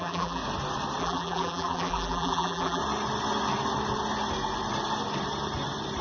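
Belarus MTZ 1025 tractor's four-cylinder diesel engine running steadily as the tractor drives while working a mounted fertiliser spreader.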